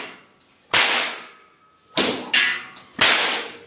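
A long Ponorogo pecut (cemeti whip) cracking four times: one crack about a second in, a quick pair about two seconds in, and the loudest just after three seconds. Each crack trails off in a short echo.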